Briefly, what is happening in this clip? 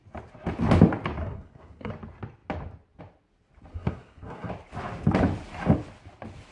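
Six-week-old border collie puppy playing in a hard plastic dog bed, chewing and knocking a toy against the plastic.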